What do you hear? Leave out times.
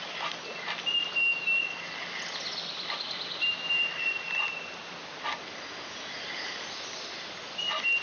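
Wild birds singing.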